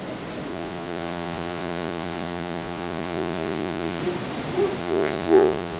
Soundscapes > Nature
An afternoon recording from my back garden.